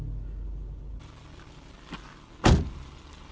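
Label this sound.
car door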